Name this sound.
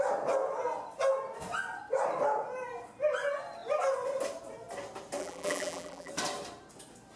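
dog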